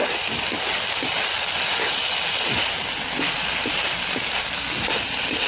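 Drumstick (moringa) leaves and diced vegetables sizzling as they are stir-fried in a metal pan. A spatula scrapes through them and knocks against the pan about nine times, at irregular intervals.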